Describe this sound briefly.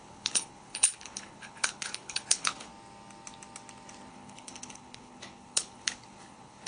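Small metal clicks and taps, in irregular clusters, as the precision-ground steel spool and sleeve of a Char-Lyn hydraulic steering valve are handled and fitted together. A faint steady hum runs underneath.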